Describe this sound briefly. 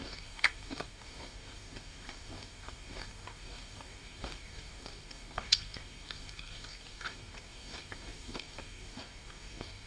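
Dry, uncooked basmati rice grains being chewed. There is a steady run of small, faint crunches and clicks, with a few sharper cracks among them.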